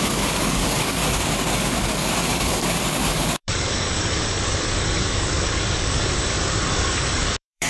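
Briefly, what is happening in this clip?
Muddy floodwater cascading over a rocky bank in a steady rush.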